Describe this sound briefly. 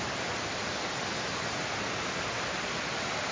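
Steady rush of a waterfall cascading over rock steps.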